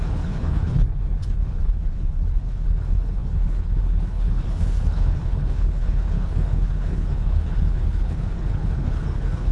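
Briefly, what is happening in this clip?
Steady low rumble of road and engine noise heard inside a moving car's cabin, with tyres running on a wet, slushy motorway.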